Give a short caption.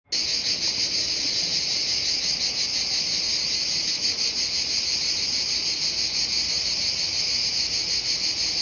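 Silence.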